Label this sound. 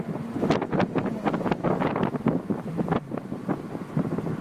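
car wind noise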